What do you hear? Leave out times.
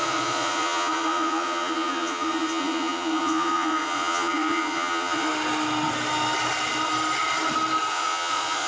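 Electric straight-knife cloth cutting machine running steadily with a constant motor whine as its upright blade cuts through a stack of layered fabric.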